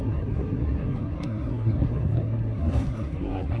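Steady low road and engine rumble inside a pickup truck's cab at highway speed. A voice starts near the end.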